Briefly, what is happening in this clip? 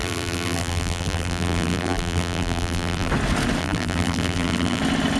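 Derbi Fenix's two-stroke engine with an unported 80cc Metrakit cylinder kit, running hard near top speed at a steady pitch.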